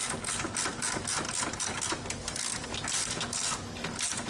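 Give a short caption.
Hand ratchet wrench clicking in quick runs of strokes as a mounting bolt is turned. A faint steady hum runs underneath.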